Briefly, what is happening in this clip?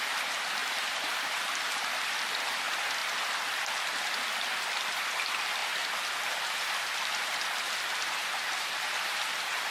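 Steady rain falling, an even patter of many drops that never lets up or changes.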